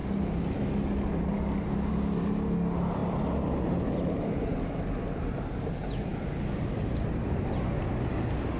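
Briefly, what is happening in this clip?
A motor vehicle engine running over road and traffic noise.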